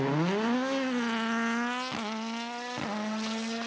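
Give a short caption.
2019 M-Sport Ford Fiesta WRC's 1.6-litre turbocharged four-cylinder engine held at high revs through donuts, tyres screeching as the car spins on the spot. The revs drop and climb back a few times, with a few sharp cracks.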